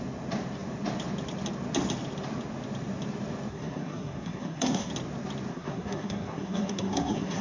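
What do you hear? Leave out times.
Strong gusting wind buffeting the house, a steady low rumble.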